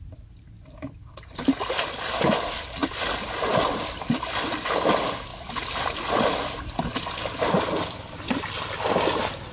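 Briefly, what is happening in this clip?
Water being bailed out of a shallow muddy pond with a bucket.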